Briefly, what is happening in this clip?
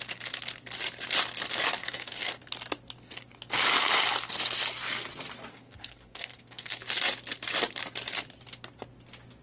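Foil trading-card packs of Prizm Draft Picks football cards being torn open and crinkled by hand: a continuous crackle of wrappers.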